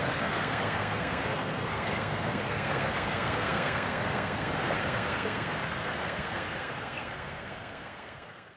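Steady outdoor hiss of wind and small waves at the waterside, with a few faint bird chirps, fading out to silence over the last two seconds.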